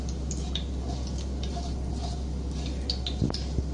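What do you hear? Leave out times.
Fenugreek and mustard seeds frying in hot oil in a nonstick pan, sizzling with scattered light pops as they begin to crackle: the tempering stage, oil hot enough to release the seeds' aroma. A silicone spatula stirs through them.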